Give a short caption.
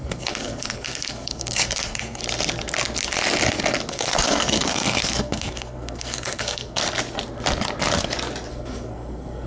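A cardboard trading-card box being opened and a foil card pack torn open and crinkled by hand, in irregular crackling bursts, with a few sharp knocks from handling.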